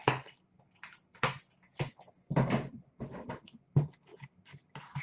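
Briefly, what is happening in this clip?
Trading cards and their boxes and packaging being handled.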